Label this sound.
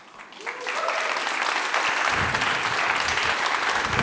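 crowd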